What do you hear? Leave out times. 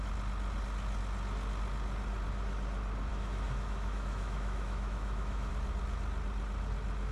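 Excavator's heavy diesel engine running steadily with an unchanging low drone.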